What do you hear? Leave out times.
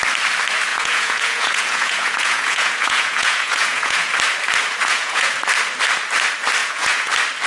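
Large audience applauding.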